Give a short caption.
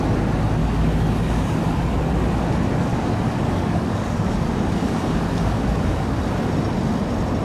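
Steady low drone of a large bulk carrier passing close by, over a rushing wash of water and wind noise.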